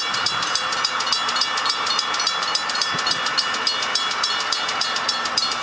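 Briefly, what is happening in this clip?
Safetran railroad crossing bell ringing at an active grade crossing with the gates down, in a rapid, evenly repeating series of dings.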